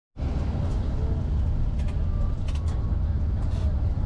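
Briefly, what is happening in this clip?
Steady low rumble of a bus's engine and road noise heard from inside the moving bus.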